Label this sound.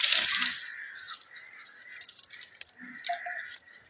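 leaves rustling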